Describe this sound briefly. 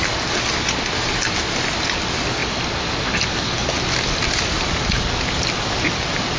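A burger being eaten from its foil wrapper: scattered soft clicks and crinkles of the foil being handled.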